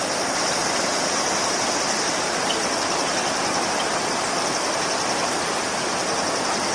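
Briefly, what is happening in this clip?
A river running over a rocky bed, a steady rush, with a constant high-pitched chorus of insects above it.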